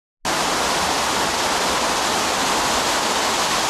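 A steady fizzing hiss of burning pyrotechnics, a lit fuse or flare, starting abruptly about half a second in after a moment of dead silence and growing slightly louder.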